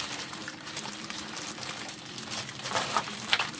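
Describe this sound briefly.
Clear plastic packaging bags crinkling and rustling as they are handled and lifted out of a cardboard box.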